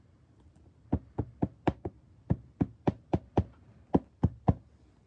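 About a dozen sharp knocks on a tabletop in quick succession, in three runs of five, five and three, over about three and a half seconds.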